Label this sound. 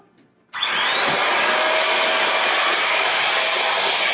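vacuum cleaner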